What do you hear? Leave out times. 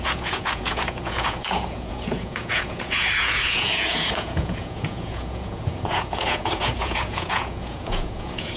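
Scattered small clicks and taps in two clusters.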